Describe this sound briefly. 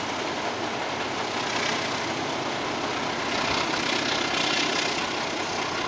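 Diesel locomotive and its passenger carriages crossing a steel trestle railway bridge: a steady, loud rumble of the engine and of the wheels on the rails.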